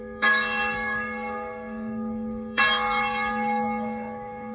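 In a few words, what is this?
church bell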